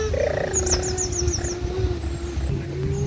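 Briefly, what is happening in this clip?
Small birds chirping in quick little series over a long, steady droning hum that sags slightly in pitch and rises again.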